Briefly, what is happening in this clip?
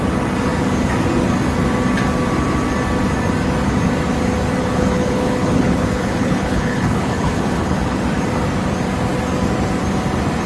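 TCM horizontal hydraulic baler running: a steady machine hum from its motor and hydraulic pump, with a few faint steady whining tones.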